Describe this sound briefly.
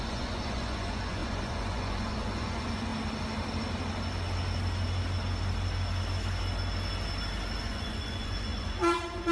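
WDP-4 class diesel locomotive running with a steady low engine rumble as it moves through the station.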